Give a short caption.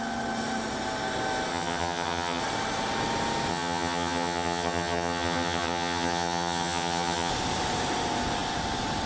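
ZMR 250 mini quadcopter's brushless motors and propellers whining steadily in flight, as heard from the quad's onboard camera.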